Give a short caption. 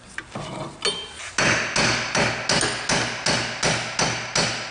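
A few irregular metal clanks of a pry bar working against the rear suspension.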